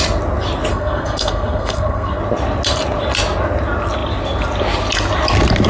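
Close-up chewing of a mouthful of grilled chicken, with a handful of sharp crunchy mouth clicks spaced roughly a second apart and a brief low rumble near the end.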